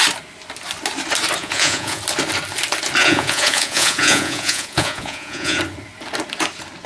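Clear plastic shrink wrap being torn and peeled off a trading-card box, crinkling and crackling in many quick, irregular snaps.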